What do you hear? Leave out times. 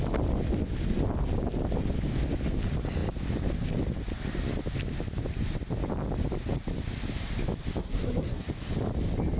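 Strong gusty wind buffeting the microphone in a monsoon storm.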